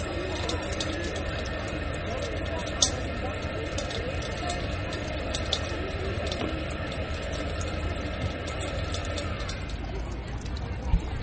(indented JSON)
{
  "title": "Drinking Fountain, Albert Park, Auckland",
  "date": "2010-09-28 14:30:00",
  "latitude": "-36.85",
  "longitude": "174.77",
  "altitude": "1",
  "timezone": "Pacific/Auckland"
}